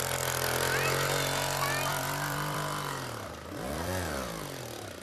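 Small engine of a motorized bicycle running steadily while pulling a man on a garden cart; about four seconds in its pitch briefly rises and falls again.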